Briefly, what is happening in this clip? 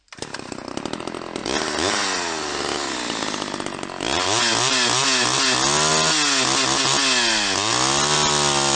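Homelite Super XL Automatic two-stroke chainsaw revved several times.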